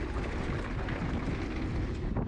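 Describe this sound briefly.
Wind buffeting a GoPro's microphone during a fast mountain-bike descent, a loud steady rumble mixed with the bike's tyres running over a dirt trail. The noise drops out briefly several times.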